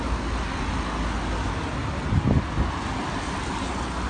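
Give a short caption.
Road traffic.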